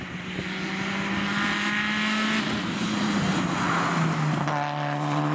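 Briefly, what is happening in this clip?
Rally cars driven hard on a tarmac stage, one after another, their engines held at high revs with gear changes and brief lifts off the throttle.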